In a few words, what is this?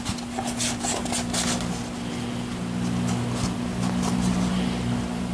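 paper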